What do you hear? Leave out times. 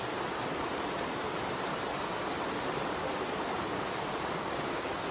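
Steady rushing of a stream: an even, unbroken water noise.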